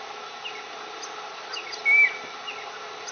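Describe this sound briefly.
Wild birds calling in open bush, with scattered short chirps and whistles throughout.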